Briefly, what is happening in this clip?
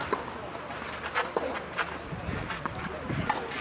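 Tennis balls struck by racquets during a rally on a clay court: sharp pops.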